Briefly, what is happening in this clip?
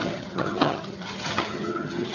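Football trading cards being handled: a stack lifted off a pile and thumbed through card by card, a run of crisp flicks and slides of card stock with a few sharper ticks.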